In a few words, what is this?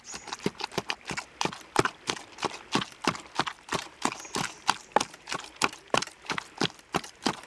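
chopping and pounding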